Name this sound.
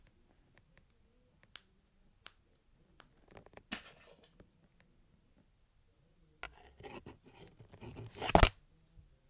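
clicking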